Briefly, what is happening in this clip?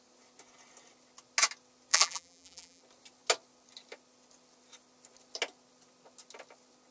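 Irregular small metallic clicks and clinks as a four-jaw independent chuck and hand tools are handled on a stopped lathe. The clicks come in uneven clusters over a faint steady hum.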